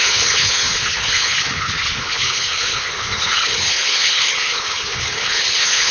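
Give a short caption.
A power tool working wood, running with a steady hiss and a faint motor whine.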